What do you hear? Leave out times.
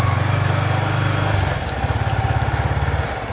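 Motorcycle being ridden.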